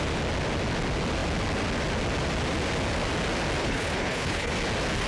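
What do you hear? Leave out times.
RS-25 liquid-hydrogen/liquid-oxygen rocket engine firing at steady thrust during a ground test: a loud, unbroken rush of noise that holds level throughout.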